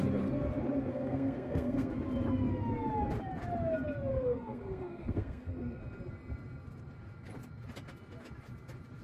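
Electric tram running on rails: low rumble with scattered clicks, and a whine from the drive that falls steadily in pitch as the tram slows. The whole sound gets quieter toward the end.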